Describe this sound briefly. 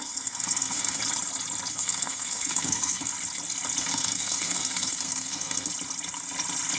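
Water pouring steadily from the fill inlet into the tub of a Zeny portable washing machine, splashing into the water already there as the tub fills toward the medium line.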